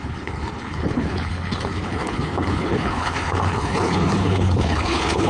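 Pickup trucks driving off across the railroad grade crossing: a low vehicle rumble that swells about four and a half seconds in, with a few scattered sharp clicks.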